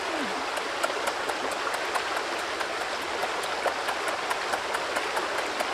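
Stream water flowing steadily, with quick wet clicks of a mouth chewing cooked octopus, about four a second.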